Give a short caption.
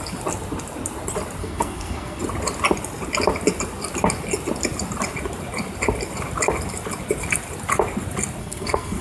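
A metal spoon handled in a ceramic bowl of curry and rice.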